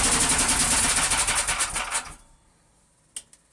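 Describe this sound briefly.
Hyundai HCP9000 generator's engine running.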